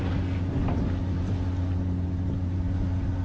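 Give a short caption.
A fishing boat's engine running steadily, a constant low hum.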